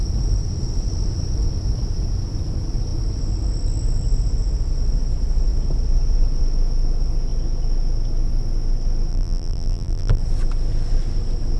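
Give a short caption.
Night insects trilling in one steady, unbroken high-pitched chorus over a constant low rumble.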